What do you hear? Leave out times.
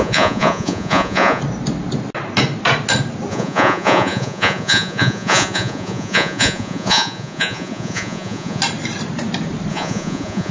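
Garlic, ginger and green chillies being pounded with a mortar and pestle.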